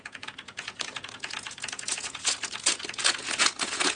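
Typing on a computer keyboard: a run of rapid, irregular key clicks.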